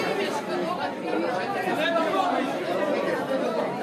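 Crowd chatter: many people talking at once in a crowded hall.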